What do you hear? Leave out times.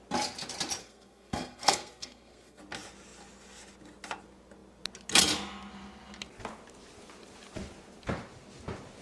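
Kitchen handling noises as a bagel is cut with a knife and put together on a countertop.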